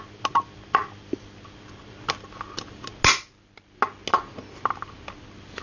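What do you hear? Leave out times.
Scattered sharp clicks and taps of a hand tool picking and prying at the parts inside a Rotabroach Commando 40 magnetic drill's gear housing.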